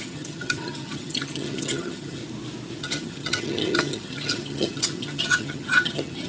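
Soft chewing of baked salmon and white rice, with scattered small sharp clicks throughout.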